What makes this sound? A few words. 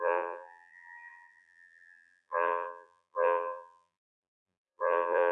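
dog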